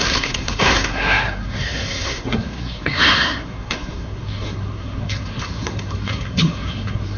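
A person eating papaya salad (som tam): a forkful taken into the mouth and chewed, with a couple of short hissing mouth sounds and a few small clicks.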